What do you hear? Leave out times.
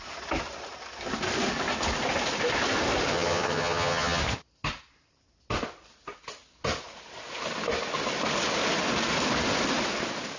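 A blade chopping bamboo: sharp single strikes.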